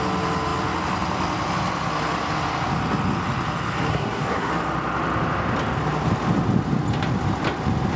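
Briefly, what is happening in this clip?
A John Deere tractor's diesel engine and a trailed Grimme 150-60 harvester running steadily, with the harvester's conveyors and webs clattering at work on beetroot.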